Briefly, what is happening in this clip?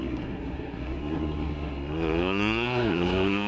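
Small motor scooter on the move: a loud rush of wind over the helmet-mounted camera with the engine running underneath.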